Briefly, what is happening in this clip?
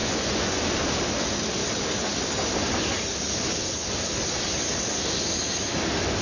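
Norfolk Southern freight train passing close by.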